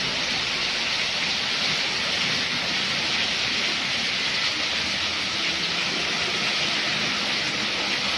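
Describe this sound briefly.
Heavy rain falling steadily in a constant hiss. Underneath, the engines and tyres of passing motorbikes and vehicles rumble through the water on the road.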